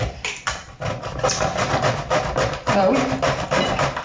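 Rapid, irregular clicking and scraping of kitchen utensils against dishes, several strokes a second.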